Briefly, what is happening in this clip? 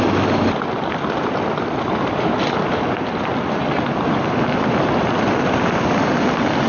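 City buses driving past on a snowy street, their engines running with a steady hum and tyre noise.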